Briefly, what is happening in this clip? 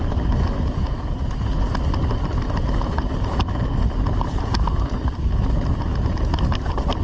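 Mountain bike rolling fast down a dirt trail: a steady rumble of wind on the microphone and tyres on dirt.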